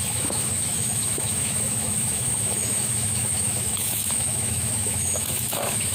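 Outdoor ambience: a steady low rumble, a thin steady high-pitched tone, and a few soft clicks and taps, the clearest ones near the end.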